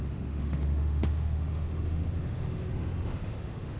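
Caterpillar C13 ACERT diesel engine of a NABI 416 transit bus, heard from the rear seat inside the cabin, running with a deep steady drone that eases a little near the end. A sharp click sounds about a second in.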